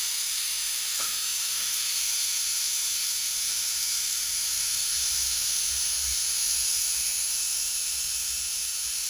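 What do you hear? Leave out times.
A steady, loud hiss with a low rumble beneath it, starting and stopping abruptly.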